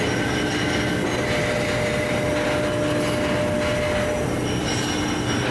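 Oxy-fuel gas welding torch flame hissing steadily as it heats a copper tube joint on a steel pipe for brass brazing, with faint steady whistling tones under the hiss and a few brief surges in the noise.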